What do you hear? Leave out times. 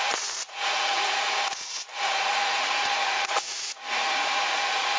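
Steel pieces and magnetic welding squares clanking and knocking as they are set in place.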